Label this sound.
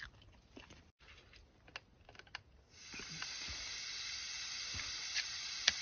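camping stove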